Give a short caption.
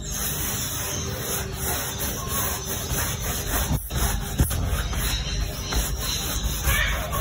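A paintbrush rubbing across a canvas as paint is blended on, faint, with a few light knocks along the way.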